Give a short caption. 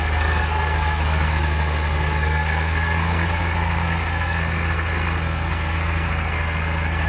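Heavy Hyundai logging truck's diesel engine running steadily with a deep drone.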